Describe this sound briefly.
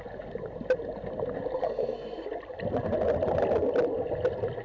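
Underwater breathing through a diver's regulator.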